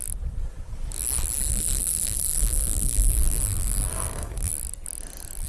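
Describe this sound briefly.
Wind buffeting the microphone with a steady low rumble, over the hiss of a small river flowing over its bed.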